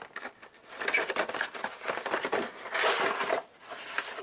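Rustling and crinkling as a cardboard model-kit box is handled and its paper instruction sheet is pulled out, with small clicks and a louder rustle about two and a half seconds in.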